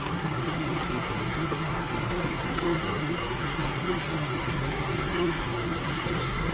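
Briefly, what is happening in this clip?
A modern New Holland tractor's diesel engine idling steadily, heard from inside the cab, with a strong, even hum.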